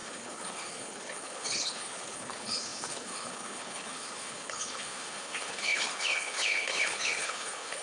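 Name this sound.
bird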